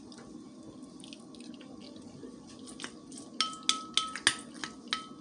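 Plastic spoon scraping and clinking against a ceramic bowl of rice, a quick run of sharp clinks with a brief ring from about three seconds in, alongside wet chewing sounds. A steady low hum runs underneath.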